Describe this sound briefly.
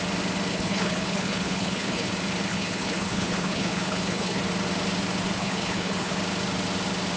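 John Deere 6150R tractor's six-cylinder diesel engine running steadily while it hydraulically tips a loaded grain trailer.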